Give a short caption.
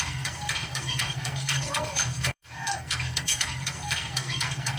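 Oven toaster running.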